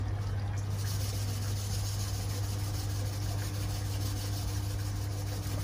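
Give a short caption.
Aquarium water bubbling and trickling steadily from the aeration, over a steady low hum.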